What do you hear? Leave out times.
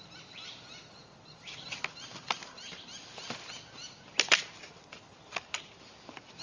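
Rubber bands being stretched and snapped around a foam-board canard wing and fuselage.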